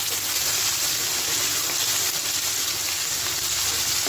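Sarson ka saag, freshly tempered with fried ginger and garlic, sizzling and bubbling steadily in an aluminium pan as a wooden spoon stirs it.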